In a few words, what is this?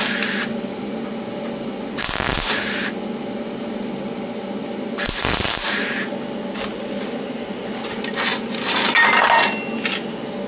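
MIG welder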